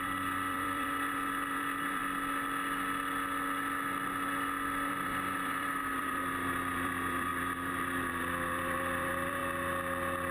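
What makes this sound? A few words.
aircraft motor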